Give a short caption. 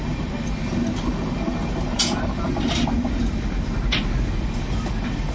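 Indian Railways LHB passenger coaches rolling past with a steady low rumble of wheels on rail, and a crow cawing briefly a few times.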